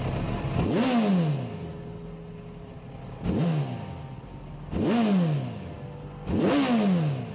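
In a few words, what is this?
motorcycle engine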